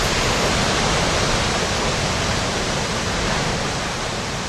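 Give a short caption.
Steady rush of flowing water, an even hiss with no distinct splashes, slowly fading out.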